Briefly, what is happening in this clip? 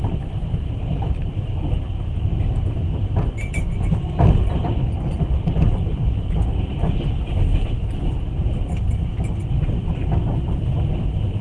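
Passenger train running on the rails, heard from inside the carriage: a steady low rumble with irregular knocks and clacks from the wheels and car body.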